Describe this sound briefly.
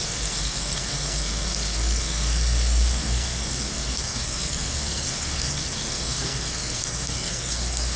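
Chopped carrots and onions sizzling gently in oil in a pan, a steady hiss.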